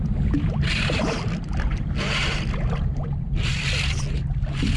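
Spinning reel's drag paying out line in short zipping bursts, about every second and a half, as a hooked fish pulls against the bent rod.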